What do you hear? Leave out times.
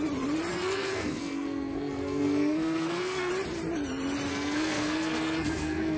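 Turbocharged Toyota 2JZ straight-six in a BMW E30 pulling hard through the gears, heard from inside the cabin.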